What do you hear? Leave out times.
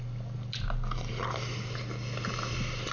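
Close-miked chewing of a mouthful of food, quiet, with a few sharp crunches.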